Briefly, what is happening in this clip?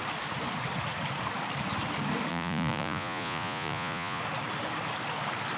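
Shallow river running over stones: a steady rush of flowing water.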